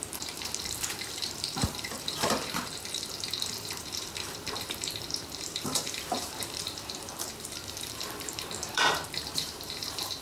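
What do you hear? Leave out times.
Scattered clinks and knocks of a steel spoon and pots being handled during stirring, over a faint steady hiss.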